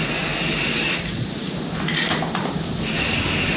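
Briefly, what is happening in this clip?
Aerosol spray-paint can hissing in repeated short bursts as paint goes onto the wall.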